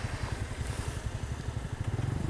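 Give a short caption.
Motorbike engine running at low revs, with a steady, rapidly pulsing low rumble.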